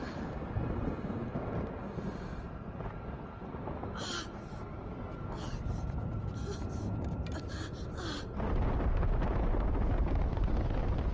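Film sound mix: scattered short gasps and breathy cries over a thin, steady high tone, then a deep rumble swells in suddenly about eight and a half seconds in and stays loud.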